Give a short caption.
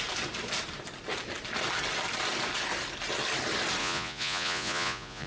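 Gift wrapping paper and packaging rustling, crinkling and tearing as a present is unwrapped, in irregular bursts.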